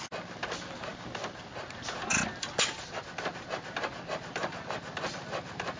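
Antique stationary gas engine running with a fast, even mechanical clatter of several clicks a second, and one louder pop about two and a half seconds in. Just before it, for under a second, a small motor trike engine is heard idling.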